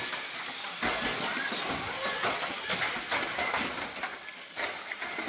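Radio-controlled banger cars racing on a carpet track: a high steady motor whine, with a quick run of plastic knocks and clatter as the ABS-bodied cars bump and crash into one another. Voices in the hall are faint behind.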